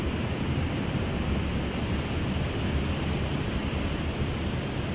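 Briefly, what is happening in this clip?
Steady loud rush of water from a mountain stream, an even hiss with no breaks.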